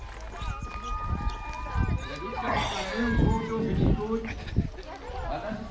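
A runner's footsteps thudding on the asphalt through a marathon water station, with a loudspeaker announcer's voice in the background.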